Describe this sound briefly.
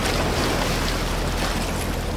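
Sea waves washing and wind blowing, with a steady low rumble underneath.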